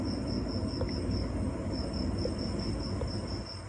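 An insect trilling steadily: a high-pitched, evenly pulsing tone over low background rumble.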